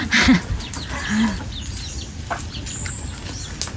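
Chickens clucking a few times in short calls, the clearest about half a second in.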